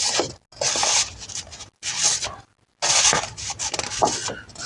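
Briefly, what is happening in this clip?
Sheets of patterned craft paper rustling and sliding against each other as they are leafed through.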